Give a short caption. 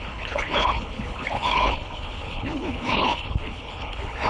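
A Newfoundland dog swimming and towing a canoe through shallow water: splashing.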